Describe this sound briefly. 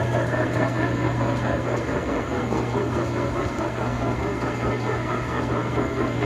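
G scale model train rolling across a welded steel truss bridge, with a steady, rapid rhythmic clatter.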